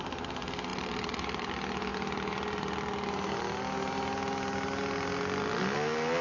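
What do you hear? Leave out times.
Radio-controlled float plane's engine running at low throttle while it taxis on the water.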